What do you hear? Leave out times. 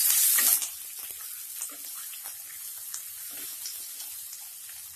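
Ginger-garlic paste frying in hot oil with peanuts and coconut slices in a kadhai.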